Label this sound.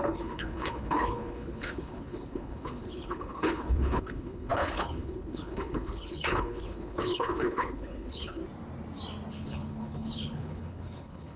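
metal clinks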